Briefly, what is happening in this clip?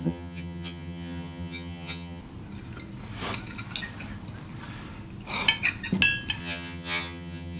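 Cutlery and dishes clinking during a meal at a table: scattered light clinks of forks on plates and glassware, a few ringing briefly.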